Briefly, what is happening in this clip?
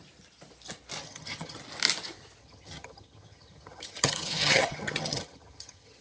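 A cardboard shipping box being opened and brown kraft packing paper pulled out and crumpled: irregular rustling and tearing.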